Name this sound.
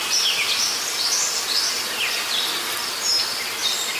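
pencil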